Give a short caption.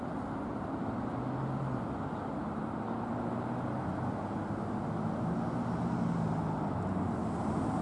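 Steady rush of road traffic, cars passing close by on the road.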